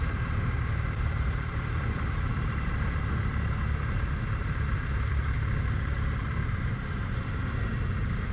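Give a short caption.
A vehicle's engine running steadily under a constant low rumble while the vehicle travels along a road.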